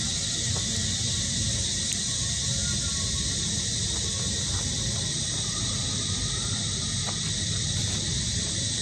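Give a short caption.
A steady, high-pitched chorus of forest insects droning without a break.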